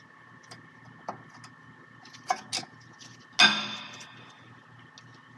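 Metal clicking of new brake pads' steel backing plates against a rear caliper bracket and its clips as they are seated: a few light clicks, two sharper ones, then, just past halfway, a loud metallic clack that rings briefly.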